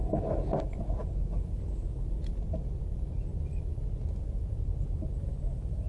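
A steady low rumble, with a few short clicks about half a second in.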